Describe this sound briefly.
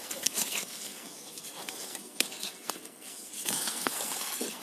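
Leaves of corn and squash plants rustling and brushing while young squash are cut from the vine with a knife, with several sharp snaps and clicks as stems are cut and broken.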